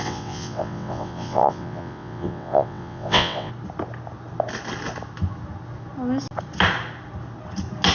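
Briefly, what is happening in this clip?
Kitchen knife chopping baby carrots and lettuce on a wooden cutting board: irregular sharp knocks of the blade striking the board, about a dozen spread through, over a low steady hum.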